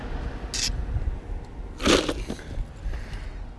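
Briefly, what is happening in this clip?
Corvina being put into a cooler packed with ice.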